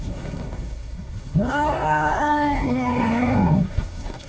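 Cornered feral house cat giving one long yowl, the defensive howl of an angry cat being grabbed at. It starts about one and a half seconds in, holds its pitch for about two seconds, then turns rough and falls away.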